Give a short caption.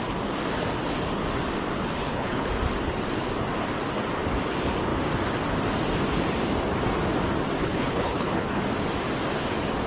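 Steady rush of surf on the beach, mixed with wind noise.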